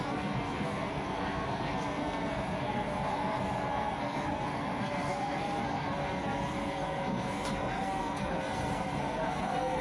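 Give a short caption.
Onboard an SMRT C151A (Kawasaki–Sifang) metro train running on elevated track: steady rumble of wheels on rail.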